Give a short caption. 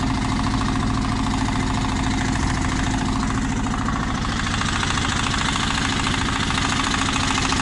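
A fishing boat's engine running steadily as the boat moves along, with a fast, even throb under a wash of water and wind noise.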